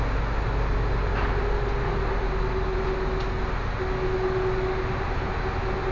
Neihu Line, Taipei City - Compartments in the MRT
from Dazhi station to Zhongshan Junior High School station
Binaural recordings, Please turn up the volume a little
Zoom H4n+ Soundman OKM II
16 February 2014, 19:27